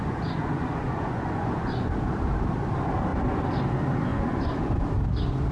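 A steady low background rumble that grows stronger near the end, with a small bird's short high chirps every second or so.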